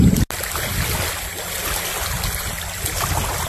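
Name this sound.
wind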